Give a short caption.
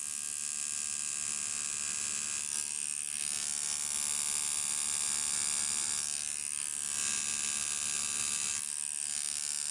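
Coil tattoo machine buzzing steadily as it drives the needles into the skin.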